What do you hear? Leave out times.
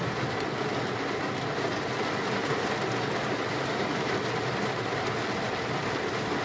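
Steady rain with thunder.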